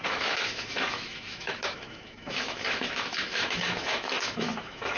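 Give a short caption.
A sheet of origami paper being folded and creased by hand for a preliminary base: repeated short rustles and crinkles, with a few brief pauses between folds.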